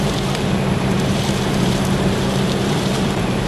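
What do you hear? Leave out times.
Loud, steady drone of heavy machinery running without change: a low hum under a constant hiss.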